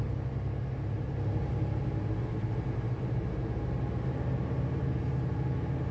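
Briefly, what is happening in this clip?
Mercedes-Benz Citaro bus heard from inside the passenger cabin while under way.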